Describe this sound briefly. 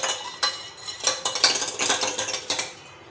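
Metal hand whisk beating eggs in a glass bowl: a fast run of clinks and taps of the wire against the glass, with a couple of brief pauses.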